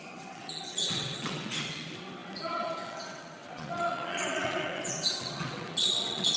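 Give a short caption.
Basketball game in a gymnasium: a ball bouncing on the hardwood floor and players' footfalls, with players' voices calling out, all echoing in the large hall.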